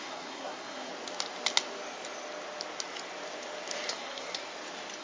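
Scattered light clicks of plastic model-kit parts being handled and pressed together as a Gundam kit's sword is folded between its gun and sword forms, over faint room hiss.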